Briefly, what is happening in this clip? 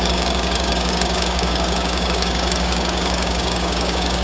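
Film projector running: a steady low hum and hiss with a few faint ticks.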